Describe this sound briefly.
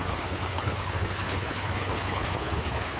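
Steady rushing background noise with an unsteady low rumble underneath.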